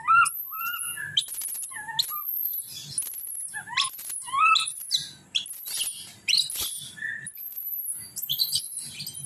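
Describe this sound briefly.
Baby monkeys screaming.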